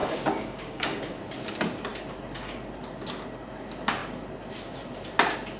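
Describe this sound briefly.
Handling noise: a string of short, sharp clicks and knocks as a power adapter and its cable are handled and the plug is pushed into a wall socket.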